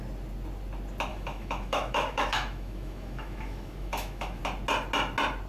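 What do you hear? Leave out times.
Knife and cake server clicking and tapping against a plate while a slice of kedi dili cake is cut and lifted out. One click comes first.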